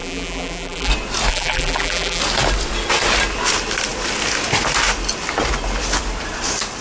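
Leaves rustling and crackling in a gust of wind, with wind buffeting the microphone as a low rumble, from about a second in until just before the end.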